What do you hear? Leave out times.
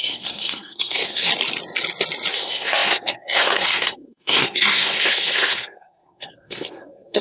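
Plastic packaging being torn and pulled off by hand: several stretches of tearing and crinkling.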